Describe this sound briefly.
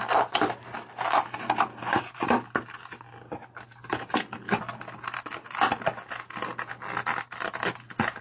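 A small cardboard package being slit open with a utility knife and its card sleeve pulled apart: scattered clicks and scrapes of card.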